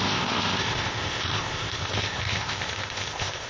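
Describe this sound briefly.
Articat Cat 550 ATV engine running as the quad pulls away over a rutted, snowy track, growing fainter as it moves off. Scattered clicks and crunches sound through it.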